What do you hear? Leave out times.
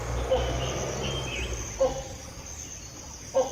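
Great hornbill calling.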